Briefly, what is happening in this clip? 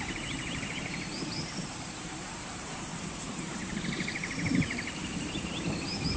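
Outdoor ambience with a low steady rumble, over which birds call: two rattling trills and a few short high chirps.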